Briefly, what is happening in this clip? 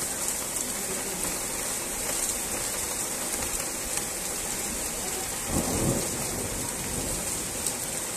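Steady rain falling, an even hiss.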